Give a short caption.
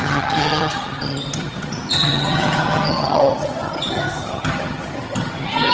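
Basketball game in a large gymnasium: a ball bouncing on the hardwood floor amid the calls and chatter of players and spectators, all echoing in the hall.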